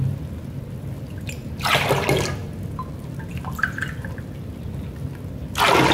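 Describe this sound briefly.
Cold water poured cup by cup with a stainless measuring cup into a stainless steel bowl of apple juice.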